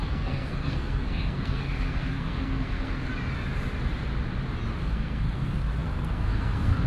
walking in the Park, Traffic sound
Taichung City, Taiwan